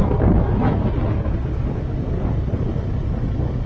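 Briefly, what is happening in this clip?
BMW R 1200 GS flat-twin engine running under way.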